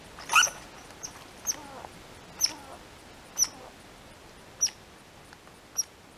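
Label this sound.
small animal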